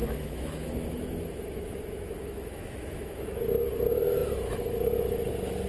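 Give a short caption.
BMW F800GS motorcycle's parallel-twin engine running under way, heard from the rider's helmet.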